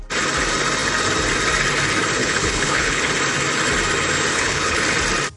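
Electric hand mixer running steadily at one speed, its twin beaters whisking buttermilk, eggs and melted butter. It switches on just after the start and stops shortly before the end.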